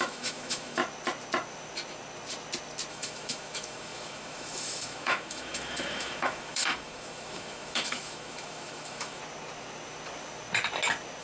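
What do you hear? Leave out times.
Kitchen knife chopping shiso leaves on a wooden cutting board: sharp taps of the blade on the board, coming in quick irregular runs, with a few louder knocks.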